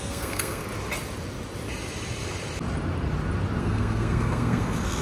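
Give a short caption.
Street ambience with a low, steady rumble of road traffic.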